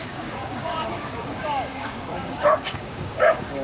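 Border collie barking twice, two short loud barks about three-quarters of a second apart, over background chatter.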